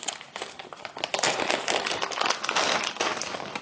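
Clear plastic packaging bag crinkling as it is opened and handled, louder from about one and a half seconds in.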